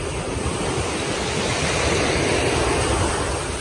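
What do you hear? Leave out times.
Sea waves breaking and washing up a shingle beach.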